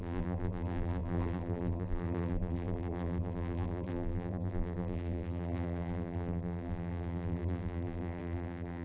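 Freight train wagons rolling past close below, a loud steady rumble with wheel clatter over the rails, easing off gradually in the second half as the train draws away.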